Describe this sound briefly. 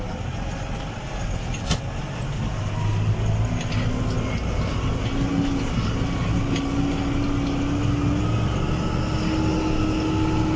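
Tractor engine running steadily, heard from inside the cab while pulling a fertiliser spreader across a field.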